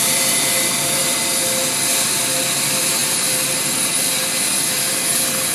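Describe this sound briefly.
Boeing 727-59 cargo jet's turbines giving off a steady high-pitched whine over a loud hiss while the aircraft is pushed back.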